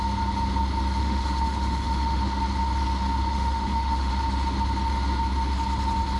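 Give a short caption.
A Cessna 172P's four-cylinder Lycoming engine and propeller droning steadily in the cockpit during flight, with a thin steady high whine held over the drone.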